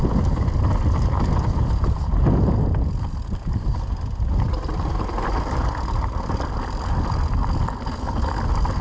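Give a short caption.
Mountain bike descending a dirt singletrack at speed: a steady loud rush of wind buffeting the action camera's microphone, mixed with tyre rumble and small clicks and rattles from the bike over rough ground.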